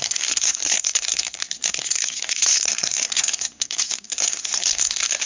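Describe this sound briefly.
Clear plastic candy bag crinkling and crackling as fingers squeeze and mash the pink candies inside.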